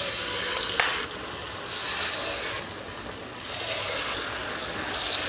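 Batter-coated banana pieces deep-frying in hot oil in a kadai: a sudden burst of sizzling and bubbling as the first piece goes in, swelling again about one and a half and three and a half seconds in as more pieces follow, with a light click about half a second in.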